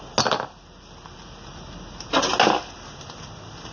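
Two short bursts of clicking and rustling handling noise from gloved hands rummaging through a jacket's pockets: one about half a second in, a longer one a little past the middle.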